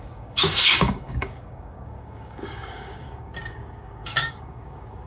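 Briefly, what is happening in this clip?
Small handling clicks and clinks of metal tweezers against plastic tubs and the bench.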